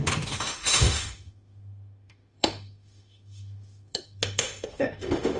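Kitchen handling sounds of a spoon and containers: a loud rustling scrape in the first second and a half, a single sharp click near the middle, then a quick run of light clinks and knocks near the end.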